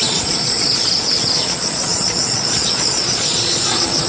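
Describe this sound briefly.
Steady high-pitched insect chorus of crickets or cicadas chirring.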